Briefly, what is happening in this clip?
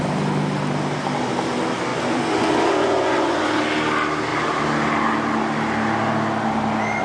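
Engine noise of a passing vehicle.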